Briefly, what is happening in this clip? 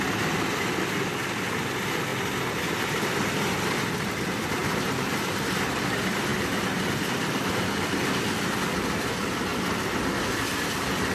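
Conjet Robot 327 hydrodemolition robot blasting concrete with its 1050-bar, 100 L/min ultra-high-pressure water jet: a loud, steady, unbroken noise.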